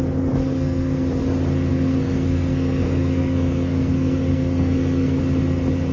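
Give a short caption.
Boat's outboard motor running at a steady speed under way.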